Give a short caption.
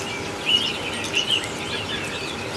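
Small songbird chirping and twittering quietly in short, scattered calls, over a faint steady background hiss.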